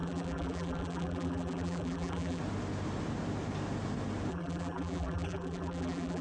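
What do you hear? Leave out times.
Steady industrial plant noise with a low hum at a cement rail-wagon loading gantry.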